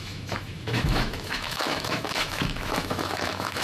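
Blue plastic bubble mailer crinkling and rustling as it is handled and pulled open by hand, in a run of irregular crackles that are loudest about two seconds in.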